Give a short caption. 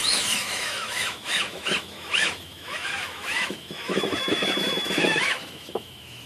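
Traxxas Summit electric RC truck's motor and geartrain whining, the pitch rising and falling as the throttle is worked, with scattered knocks of tyres and chassis on rock.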